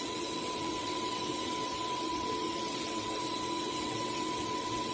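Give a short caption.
Router spindle on a RUK flatbed cutting machine running at speed and cutting a board during a test cut: a loud, steady high whine over the rushing noise of the cut.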